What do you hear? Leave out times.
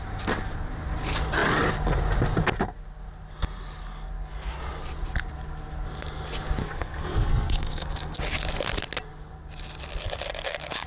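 Handling noise from a small camera being carried and jostled.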